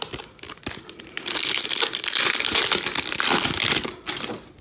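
The wrapper of a 2021 Topps Opening Day baseball card pack crinkling and tearing as it is ripped open, loudest in the middle, among light clicks and rustles of cards being handled.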